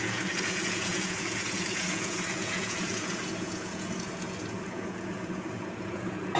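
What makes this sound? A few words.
water pouring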